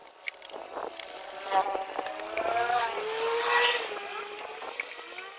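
A motor vehicle engine revving, its pitch rising and then falling, with a few sharp clicks.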